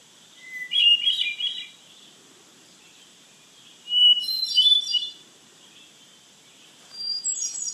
Ledge overlooking Ashokan Reservoir on the Phoenicia-East Branch Trail, Shandaken, NY, USA - Catskill sunrise birdsong and breeze
June 2014